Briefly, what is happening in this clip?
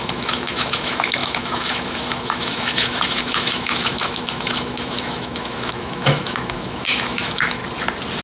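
Silicone spatula stirring raspberry purée into mascarpone in a glass bowl: soft wet squishing with many small, sharp ticks of the spatula against the glass.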